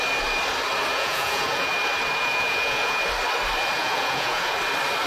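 Handheld electric blower running steadily at full speed with a high whine, blowing rinse water out of a ceiling-cassette air conditioner after its wash.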